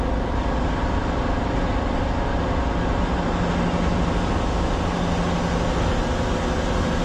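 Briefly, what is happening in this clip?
Diesel engine of an MSRTC state-transport bus running under way, heard from inside the driver's cabin: a steady drone over heavy road and tyre rumble.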